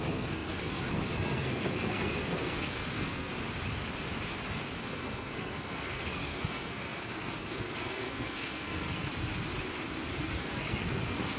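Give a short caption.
Storm wind blowing hard, a loud, continuous rush, heaviest and deepest low down, that swells and eases in slow gusts and buffets the microphone.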